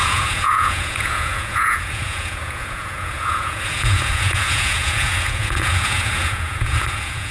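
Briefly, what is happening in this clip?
Wind rushing over a helmet-mounted GoPro camera in wingsuit flight.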